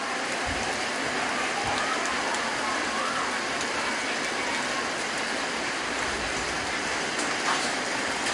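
Light rain falling steadily on wet pavement and roofs: an even hiss with a few louder drops ticking here and there.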